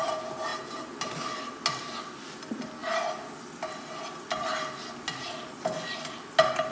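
A spatula scraping and knocking around a frying pan on the stove, spreading melted vegan butter, over a light sizzle. Each stroke makes the pan ring briefly, and the loudest knock comes near the end.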